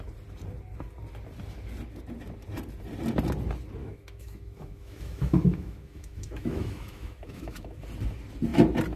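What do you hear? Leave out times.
Irregular knocks, scrapes and rustling from objects being handled by hand, over a steady low hum.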